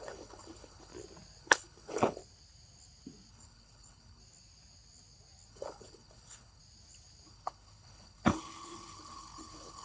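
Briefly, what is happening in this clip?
Steady high-pitched chorus of forest insects with scattered faint rustles and a few sharp clicks or snaps.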